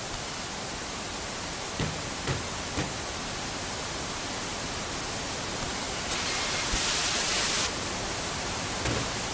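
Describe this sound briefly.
Hiss of analogue television static, growing slowly louder, with two short louder rushes of hiss and a handful of sharp clicks between them.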